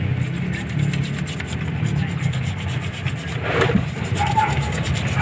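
A small stiff brush scrubbing mud-like sludged oil off the rocker arms and valve springs of a Mitsubishi 4D56 diesel's open valve train, in quick repeated rubbing strokes.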